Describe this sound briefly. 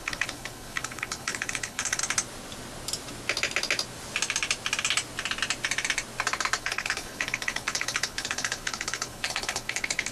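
Fast typing on a KBD8X mkii custom tenkeyless mechanical keyboard with lubed Alpaca linear switches on a brass plate.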